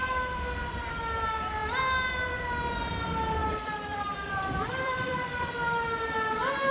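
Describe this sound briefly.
Siren of an approaching KME Predator fire engine on an emergency response.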